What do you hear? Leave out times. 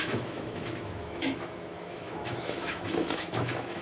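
Irregular sharp clicks and knocks from a 1961 Schindler elevator's machinery, with a faint hum under them.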